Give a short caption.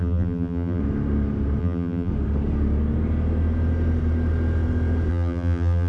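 ATV engine running steadily at low road speed, heard from the rider's seat, its pitch easing off and picking up again a few times with the throttle.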